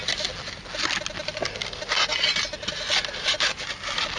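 Steel digging spade chopping and scraping into rock-hard, dry soil, breaking up clods in a small hole: a series of irregular gritty crunches and scrapes.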